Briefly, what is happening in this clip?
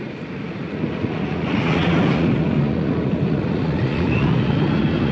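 Freight train of covered hopper cars rolling past on the rails, a steady rumble and rush growing louder.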